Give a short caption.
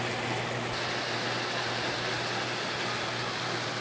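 Chicken and broccoli sizzling and simmering in a frying pan: a steady hiss over a low, even hum.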